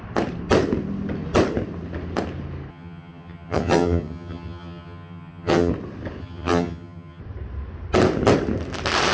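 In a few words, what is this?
fireworks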